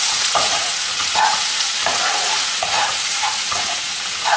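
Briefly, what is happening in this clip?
Chopped tomatoes sizzling in hot oil in a non-stick pan.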